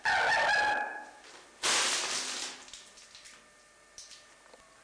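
Two loud, distorted honks, each about a second long on a steady pitch, followed about one and a half seconds in by a sudden harsh burst of noise that fades out over about a second.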